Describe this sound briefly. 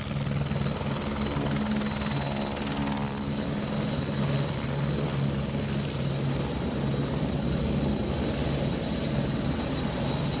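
Airbus Helicopters AS355 Ecureuil 2 TwinStar twin-turbine helicopter hovering close by.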